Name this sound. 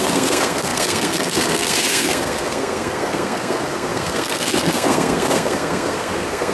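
rustling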